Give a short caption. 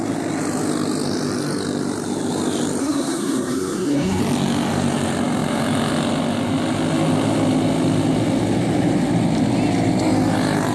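Several racing go-kart engines running hard together, a steady buzz whose pitch wavers a little as the karts go round.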